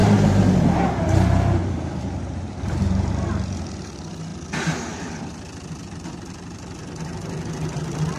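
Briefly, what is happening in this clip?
Türk Fiat 480 tractor's diesel engine running at low revs.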